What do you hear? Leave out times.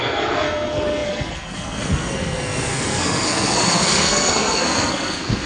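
Mitsubishi CRJ-200 regional jet passing low overhead on landing approach.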